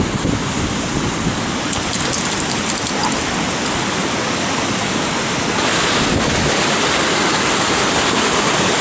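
Steady rushing hiss of a creek and small waterfall tumbling over rocks, a little louder and brighter from about five and a half seconds in. A few faint, high clinks come between one and a half and three and a half seconds in.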